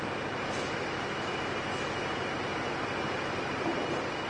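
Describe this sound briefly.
Truck-mounted mobile crane running steadily during a heavy lift: a constant, even mechanical noise with a faint steady high whine.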